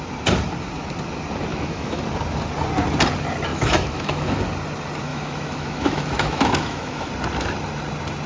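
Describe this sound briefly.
Split-body rear-loader garbage truck idling while its hydraulic cart tippers lift and dump wheeled plastic bins.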